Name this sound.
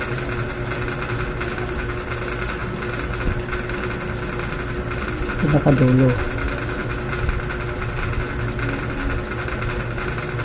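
room tone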